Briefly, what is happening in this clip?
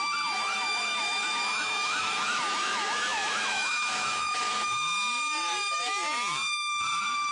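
Several fire engine sirens sound together.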